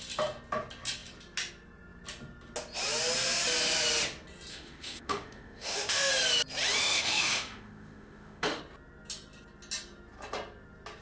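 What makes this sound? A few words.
power drill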